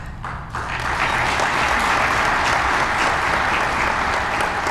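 Audience applauding in a hall: a steady wash of many hands clapping that swells in about a second in and holds.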